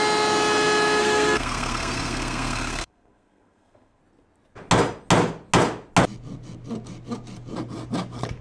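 A benchtop thickness planer running as a walnut board feeds through, for about three seconds. After a short pause come four sharp hammer blows driving a glued dowel into walnut, followed by a run of quicker, lighter taps.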